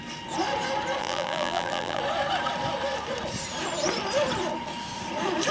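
Axial SCX10 RC crawler's electric motor and drivetrain whining as the truck climbs a concrete ledge, starting under half a second in, over a steady high tone, its pitch wavering with throttle and load.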